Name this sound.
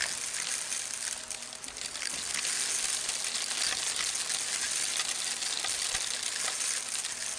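vacuum cleaner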